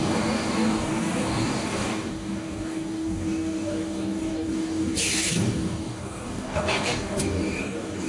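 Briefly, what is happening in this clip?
Intercooler core builder machine running with a steady mechanical hum.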